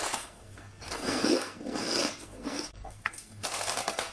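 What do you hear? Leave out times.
Crunching of packed freezer frost and shaved ice being bitten off and chewed.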